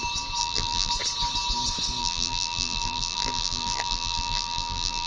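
Crickets chirping in fast, even pulses, about eight a second.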